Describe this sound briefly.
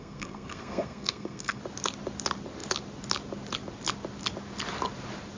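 Close-miked ASMR mouth sounds.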